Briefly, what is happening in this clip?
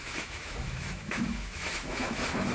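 Hands rustling and crinkling a plastic bag and paper wrapping as they are worked off a plant's root ball.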